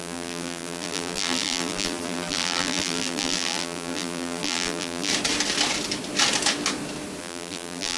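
Plastic Rubik's cube being twisted by hand: short bursts of clicking, rattling turns, some single and some in quick runs, with pauses between them. A steady low hum sits underneath.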